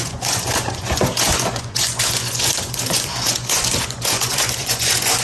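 Plastic cracker packaging crinkling and crackling in irregular bursts as crackers are pulled out of their boxes.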